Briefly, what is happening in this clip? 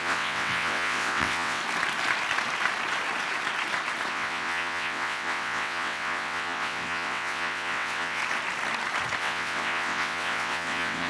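A large audience clapping in a long, steady round of applause.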